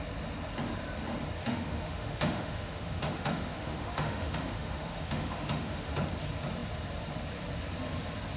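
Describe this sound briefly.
Commercial kitchen ambience: a steady hiss and hum with irregular sharp clinks of metal utensils and pans.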